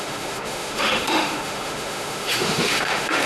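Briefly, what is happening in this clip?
Flathead screwdriver scraping and prying at the base of a stainless chainplate on a fiberglass deck.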